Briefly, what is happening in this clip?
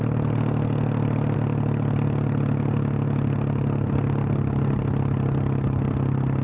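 2021 Husqvarna 701 Supermoto's single-cylinder engine with an aftermarket Wings exhaust, running steadily under way on the road.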